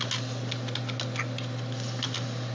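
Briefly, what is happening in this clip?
Typing on a computer keyboard: a run of quick, irregular key clicks, over a steady low hum.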